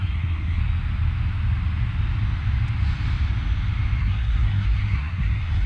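Lockheed L-1011 TriStar 500's Rolls-Royce RB211 turbofans running at taxi power: a steady low rumble with jet hiss, and a faint high whine coming in about four seconds in.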